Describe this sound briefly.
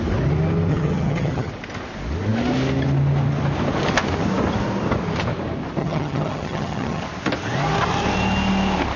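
Boat engines revving up and down over and over.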